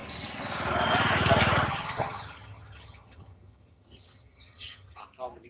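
Birds chirping, with high short calls through the whole stretch. In the first two seconds or so a louder rumbling, rushing noise sits under them, then fades out, leaving the chirps and a few short calls more in the open.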